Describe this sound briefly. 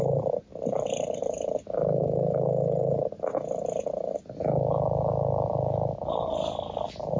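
Orange tabby cat purring steadily while being stroked.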